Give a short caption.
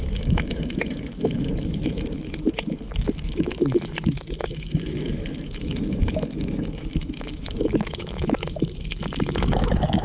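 Muffled underwater sound picked up by a camera below the surface.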